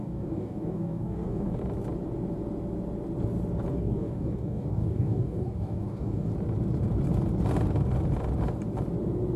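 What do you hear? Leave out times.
Car engine running steadily and tyre noise, heard from inside the cabin while driving.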